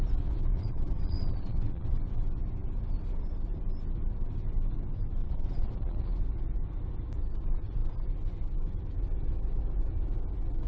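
Campervan driving along a road, heard from inside the cab: a steady low rumble of engine and tyre noise.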